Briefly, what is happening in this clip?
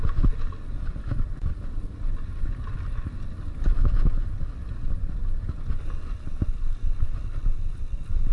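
Mountain bike being ridden on a dirt cross-country trail: a continuous rumble of tyres and riding noise, with irregular knocks and jolts as the bike goes over bumps.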